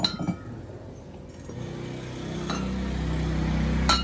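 Glass jars clinking against each other as they are handled: a quick cluster of clinks near the start, then single clinks around the middle and near the end. A low rumble builds from about halfway.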